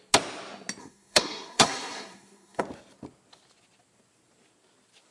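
Hammer striking a steel leather punch to drive it through paper gasket material on a wooden board, punching bolt holes. About five sharp blows with short decaying tails in the first three seconds, a faint metallic ring hanging under the middle blows, then quiet.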